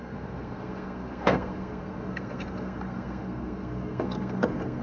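Lorry's diesel engine idling with a steady low hum, with a few sharp clicks and knocks over it, the loudest about one and a half seconds in and two more near the end.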